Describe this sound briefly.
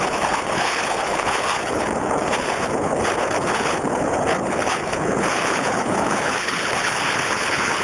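Steady rushing wind noise on the microphone of a camera carried aboard an FPV Raptor foam RC plane in flight, with its electric motor and propeller blended into the hiss.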